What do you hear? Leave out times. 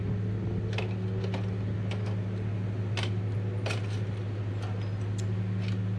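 A steady low mechanical hum, with a dozen or so light, sharp metallic clinks scattered irregularly over it.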